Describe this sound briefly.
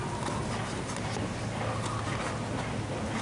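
Cleaver blade knocking on a wooden chopping board as red chillies are chopped, in sparse, irregular taps. Faint bird calls and a steady low hum sit behind.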